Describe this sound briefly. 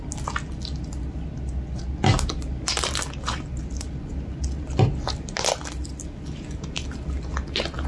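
Homemade slime being kneaded, folded and stretched by hand: soft sticky clicks and squelches.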